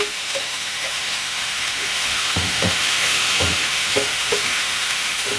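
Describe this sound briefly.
Diced green tomato, spring onion, shallots and garlic sizzling in hot oil in a non-stick frying pan, with a steady hiss throughout. A wooden spatula stirs and tosses them, knocking and scraping against the pan many times.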